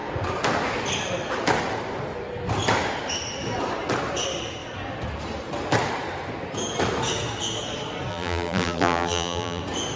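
Squash rally: the rubber ball cracks off rackets and the front and side walls about once a second, ringing in the enclosed court, while court shoes squeak sharply on the hardwood floor between shots.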